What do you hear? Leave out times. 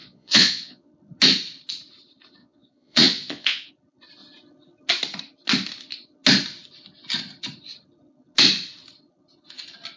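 Forged tomahawk chopping into a 2x4 stood on end on a log chopping block.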